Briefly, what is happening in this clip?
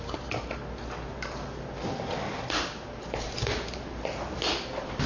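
Clear plastic dome lids pressed and snapped onto plastic iced-drink cups.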